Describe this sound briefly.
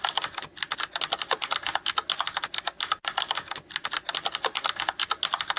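Rapid typing on a computer keyboard.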